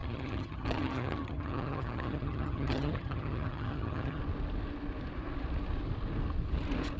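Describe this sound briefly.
Mountain bike being ridden, with wind buffeting the camera microphone, a steady hum, and scattered clicks and rattles from the bike.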